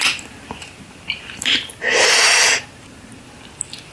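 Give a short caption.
A few small clicks as fingers pick at a plate of papaya salad.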